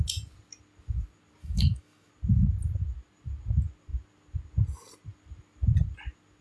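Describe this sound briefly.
A person slurping water spinach soup from a bowl.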